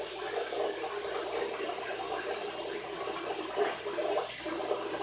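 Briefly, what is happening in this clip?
Bathroom sink tap running with irregular splashing as a face is rinsed of shaving cream.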